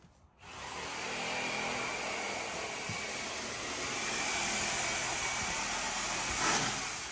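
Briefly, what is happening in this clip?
A single knock.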